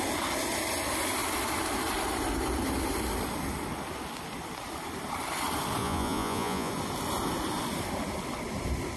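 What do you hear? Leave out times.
Ocean surf breaking against shoreline rocks and washing back.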